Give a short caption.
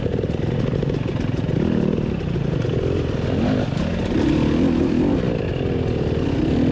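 Dirt bike engine revving up and down as it is ridden through tight single track.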